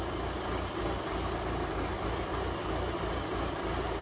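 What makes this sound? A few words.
tractor engine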